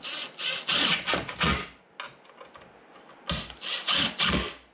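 Cordless drill driving screws into wooden chair slats, in two runs: one from about half a second in to about two seconds, and another from about three and a half seconds to near the end.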